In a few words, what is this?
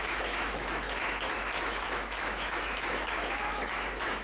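audience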